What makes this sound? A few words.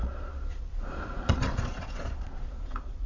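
espresso machine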